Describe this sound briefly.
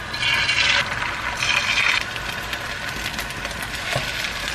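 Beaten egg sizzling in a hot non-stick frying pan, with wooden chopsticks clicking now and then against the pan.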